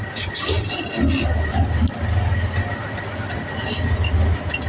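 Semi-truck's diesel engine running at low revs, a steady low rumble heard inside the cab, with a few faint clicks.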